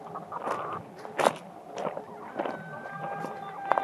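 Footsteps crunching on loose gravel, with scattered clicks and one sharper click about one and a half seconds in. Faint held tones come in near the end.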